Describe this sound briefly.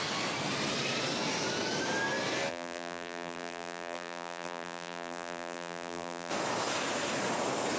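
Airbus A320's IAE V2500 turbofan engines spooling up to takeoff thrust.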